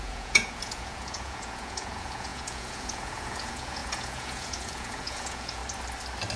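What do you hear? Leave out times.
Breaded banana cheese balls deep-frying in oil in a metal wok on low heat: a steady sizzle.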